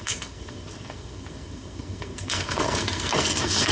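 Pages of a picture book being handled and turned: near silence, then a few short paper rustles and taps in the second half.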